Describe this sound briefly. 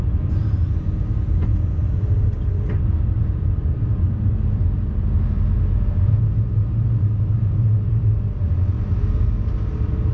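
Volvo EC220E excavator's diesel engine running steadily, heard from inside the cab as a low drone with a constant hum. A few short clicks and two brief hisses come through during the block-laying work.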